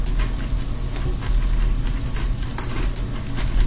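A few faint computer mouse clicks, about three, over a steady low hum.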